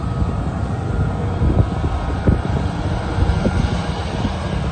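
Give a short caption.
Kubota DC70 crawler combine harvesters running their diesel engines under load as they climb a muddy field bank on their tracks: a steady heavy rumble with scattered clanks and knocks from the tracks and machinery.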